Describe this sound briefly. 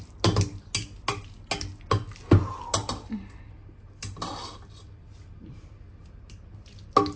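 A plastic pasta server knocking and scraping against a stainless steel pot as cooked spaghetti is tossed to coat it in olive oil. It goes in irregular clicks and clacks with short pauses between bouts.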